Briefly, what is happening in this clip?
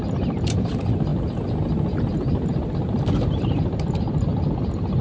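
Fishing reel being worked, a fast ratcheting click, over a steady low rushing background.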